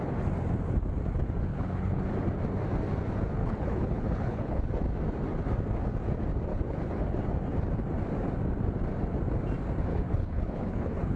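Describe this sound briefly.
Wind rushing over the camera microphone on a Yamaha sport motorcycle moving at speed, cruising in fifth gear at about 70 km/h, with the engine's steady note underneath.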